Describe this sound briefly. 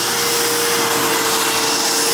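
Dirt Devil Featherlite upright vacuum's 12-amp bypass motor running in tool mode with air drawn through the hose: a steady whine over rushing air.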